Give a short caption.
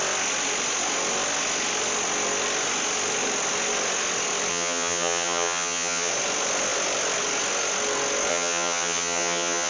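Ryobi cordless impact wrench running continuously and loudly, driving a nut down a car's strut rod to compress its new polyurethane bushing.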